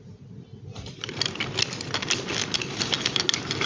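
Toy train cars rolling past on wooden track, their wheels clattering in a fast run of small clicks over the rails and joints. It starts about a second in and cuts off suddenly near the end.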